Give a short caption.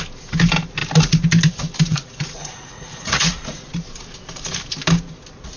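Irregular clicks and knocks of small objects being handled and set down on a desk.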